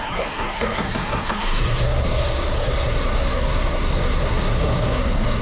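Jeep Cherokee XJ engine being started: the starter cranks for about a second and a half, the engine catches with a brief rev about one and a half seconds in, then settles into a steady idle. The idle comes right after the vacuum lines were replaced, and the owner judges it a lot better, though idling a little low.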